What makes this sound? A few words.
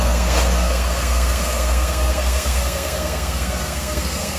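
excavator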